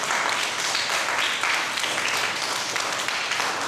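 A class of schoolchildren applauding, many hands clapping at once in a steady round.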